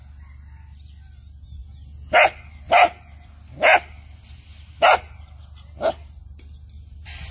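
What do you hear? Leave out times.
A dog barking at a turtle in play, in about twenty short, sharp single barks at an irregular pace. The barks come in quick runs.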